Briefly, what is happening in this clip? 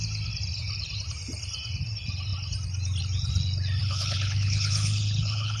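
Wind rumbling on the microphone over a steady high chirring of evening insects.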